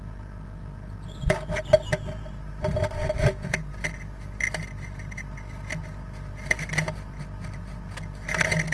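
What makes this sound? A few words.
bird nest building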